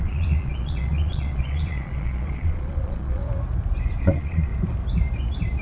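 A bird singing rapid runs of short chirping notes in two phrases, the second starting about three and a half seconds in, over a steady low background rumble. A single faint tap comes partway through.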